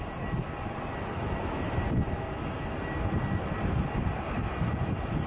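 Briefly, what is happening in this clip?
Airbus A350's two Rolls-Royce Trent XWB turbofans at climb power as the airliner climbs away after takeoff: a steady deep jet rumble.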